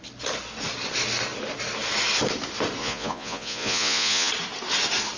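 Polystyrene foam packing blocks rubbing and scraping against the inside of a cardboard box as they are worked loose by hand, with a few sharp knocks, the loudest about two seconds in.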